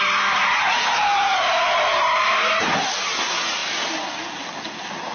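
Car tyres squealing in a long sideways skid, the squeal wavering in pitch, cut off about three seconds in by a crash: a sharp impact and then a rush of noise that dies away.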